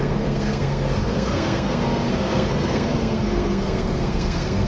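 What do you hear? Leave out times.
Volvo B7TL double-decker bus on the move, heard inside the cabin: the engine cooling fan's loud, steady hoover-like rush over the engine, whose pitch rises and falls several times with the bus's speed.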